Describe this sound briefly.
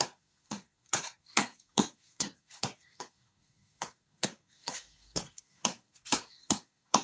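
Boxing reflex ball on a headband elastic being punched over and over.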